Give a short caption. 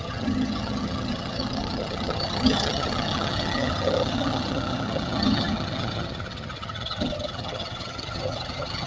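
Fiat 640 tractor's diesel engine running steadily, faint, as the tractor pushes soil with its front blade.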